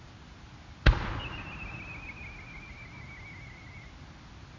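An aerial fireworks shell fired from its mortar with one sharp bang about a second in. It is followed by a warbling whistle from the climbing shell that slowly falls in pitch for about three seconds.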